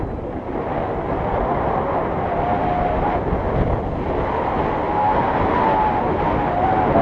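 Wind rushing over a camera microphone on a paraglider in flight: a loud, steady buffeting roar. A faint wavering whistle rises above it from about two and a half seconds in.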